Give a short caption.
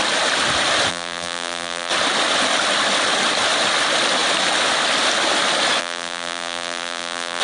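Small waterfall on a brook running with spring snowmelt, water spilling over rocks in a steady, even rush of splashing.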